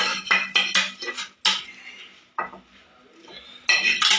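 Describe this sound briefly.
Metal spatula scraping and clinking against a metal pan and a ceramic plate as egg bhurji is served out.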